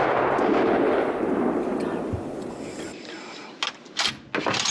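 Tail of a rifle shot: its rolling echo dies away over about three seconds. Near the end, a quick series of sharp clacks as the rifle is handled in the stand.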